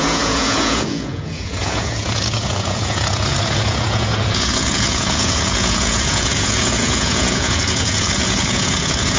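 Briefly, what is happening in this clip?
Top Fuel dragster engines, supercharged nitromethane-burning V8s, running loud at idle after being fire-started.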